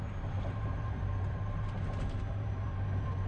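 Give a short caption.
Caterpillar D10T bulldozer's C27 V12 diesel engine running steadily under load, heard from inside the cab. Scattered short knocks and clanks from the tracks and blade working through dirt and rock come over the engine.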